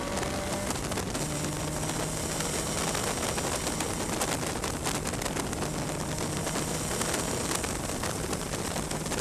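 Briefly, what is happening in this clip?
Toyota VITA-01 race car's 1.5-litre four-cylinder engine running hard, heard from onboard at speed. Its pitch climbs through the revs and drops back several times as the car accelerates and lifts or shifts. Heavy wind rush on the microphone runs under it throughout.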